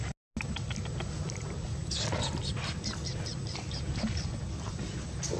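Soft rustles and small clicks of long-tailed macaques handling and eating a banana on leaf-strewn ground, over a low steady background noise. The sound cuts out completely for a moment under half a second in.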